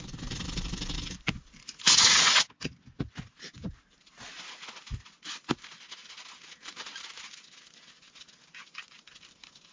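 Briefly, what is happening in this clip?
Paper towel rustling and rubbing as it wipes the dirt off the cylinder axis of an Astra .38 revolver, with small scrapes and clicks of metal parts.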